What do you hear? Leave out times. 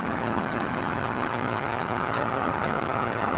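Walnut and almond hulling machine running, a load of green walnuts being hulled in its drum under a water spray: a steady, even churning noise.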